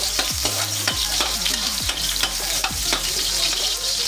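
Garlic and onion sizzling in hot oil in a metal wok, stirred with a metal ladle that scrapes and knocks against the pan.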